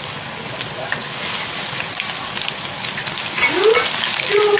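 Hot oil sizzling steadily with scattered sharp crackles as shrimp peyek batter fries in a shallow pan.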